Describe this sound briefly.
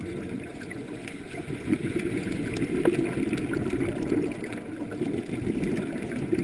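Muffled underwater noise from a scuba diver's regulator.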